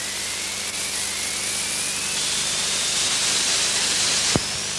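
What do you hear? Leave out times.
Steam locomotive hissing steam.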